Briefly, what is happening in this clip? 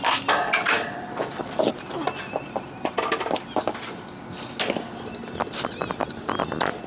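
Light clicks and clinks of fittings and tools.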